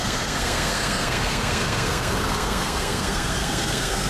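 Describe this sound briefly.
Large waterfall dropping about 40 m off a cliff into the sea, giving a loud, steady rush of falling water.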